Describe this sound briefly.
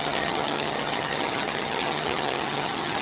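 G-scale model freight train rolling along its track and across a truss bridge, a steady noisy rolling sound.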